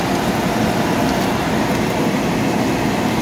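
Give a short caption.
Meat sauce simmering in a nonstick frying pan, with a few faint pops over a steady rushing hum.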